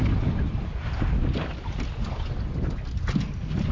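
Wind rumbling and buffeting on the microphone in a small open boat on choppy water, with a few faint knocks.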